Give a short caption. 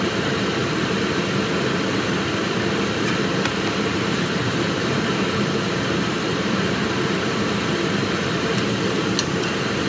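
Steady ventilation noise.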